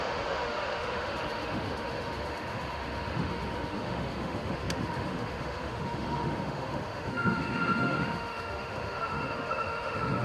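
Jet airliner on its landing roll: steady jet engine noise with a whine. About seven seconds in, a higher whine sets in and the engine noise grows a little louder.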